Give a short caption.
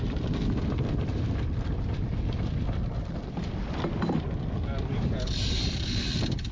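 Steady wind rushing and buffeting over the microphone on a sailing yacht's deck, with a few scattered knocks.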